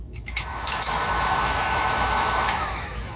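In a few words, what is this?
heat gun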